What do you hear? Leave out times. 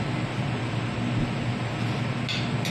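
Metal ladle stirring and scooping curry in a frying pan.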